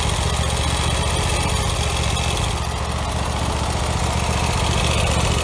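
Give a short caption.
Twin-cylinder Kohler engine of a riding lawn mower running steadily, its valve covers freshly resealed with RTV silicone to stop oil leaks.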